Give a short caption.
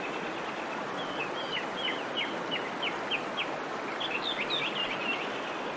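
Wood fire burning high in a barbecue grill, a steady rushing noise of flames, with birds chirping over it now and then.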